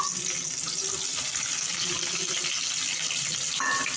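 Onion chunks, garlic and green chillies sizzling steadily in hot oil in a frying pan, with a short knock about three and a half seconds in.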